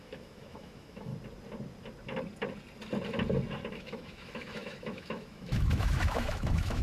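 A white buzzbait churning across the water surface, a sputtering run of clicks and splashes that grows louder as it comes closer. About five seconds in, a sudden loud rush of noise takes over.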